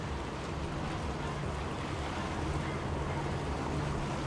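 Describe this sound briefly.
Steady rush of wind and water aboard a catamaran under way, with a steady low hum underneath.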